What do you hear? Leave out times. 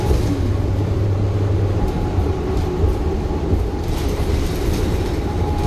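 Cabin ride noise of a 2008 New Flyer C40LFR natural-gas transit bus under way: a steady low drone from the engine and drivetrain with a whine that rises and falls in pitch as the bus speeds up and slows. Scattered knocks and rattles from the body and fittings come through now and then.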